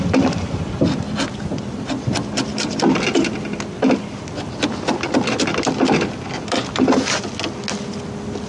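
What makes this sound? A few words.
slick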